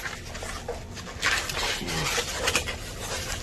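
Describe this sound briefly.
Rustling and scraping of a foam packing sheet against a cardboard box as a wrapped part is lifted out.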